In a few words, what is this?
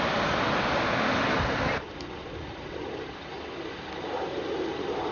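vehicle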